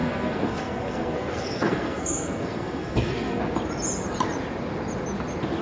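Padel ball struck by paddles in a rally: three sharp knocks about a second and a half apart over steady background noise, with a few brief high chirps.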